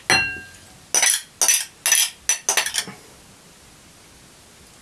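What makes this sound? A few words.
spoon and bowl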